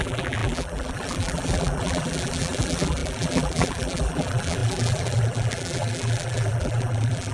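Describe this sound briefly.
Twin Yamaha outboard motors running at speed, a steady low drone under rushing water from the hull and wake, with heavy wind buffeting the microphone.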